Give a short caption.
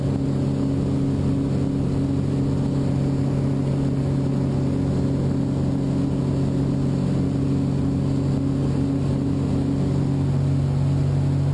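Sky Ranger light airplane's engine and propeller at full takeoff power, heard from inside the open cockpit.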